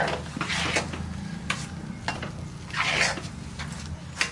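Thick finger millet dough (ragi kali) being stirred and scraped with a spatula against the sides of an aluminium kadai: a few irregular scraping strokes, the loudest about three seconds in, over a low steady hum. The dough has thickened and is in its last minutes of cooking.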